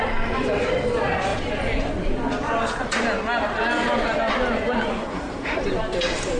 Perugia, Italia - under the Sciri tower
ambience of the street, workers, students walking and talking, birds
[XY: smk-h8k -> fr2le]
Perugia, Italy, 21 May 2014